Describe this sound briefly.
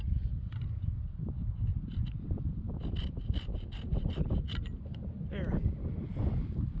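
Folding hand pruning saw cutting through a young redbud's co-dominant stem with quick back-and-forth strokes.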